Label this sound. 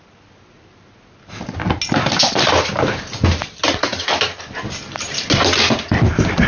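dog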